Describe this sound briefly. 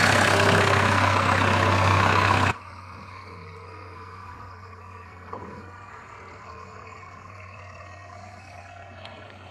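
JCB 3DX backhoe loader's diesel engine: a knock.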